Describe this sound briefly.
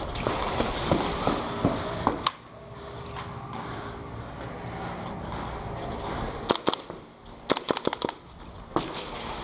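Airsoft guns firing.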